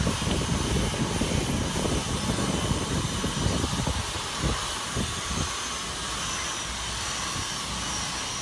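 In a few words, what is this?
stone polisher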